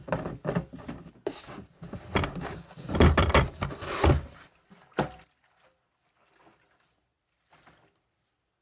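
Knocks, clunks and rubbing of a red plastic gas can being handled close by. The sounds are loudest just before halfway, end with a single knock, and the rest is near silence with a few faint ticks.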